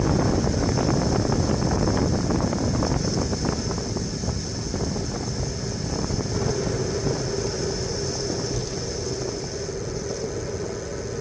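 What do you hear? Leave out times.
Wind rushing over the microphone.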